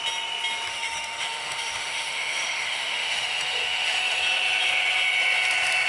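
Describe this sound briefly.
HO scale model Amtrak Surfliner train rolling past on the layout, its wheels ticking over the track joints.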